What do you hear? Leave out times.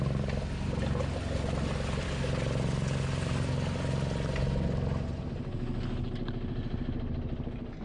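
Small sailboat's engine running steadily under way at motoring speed, a low even drone.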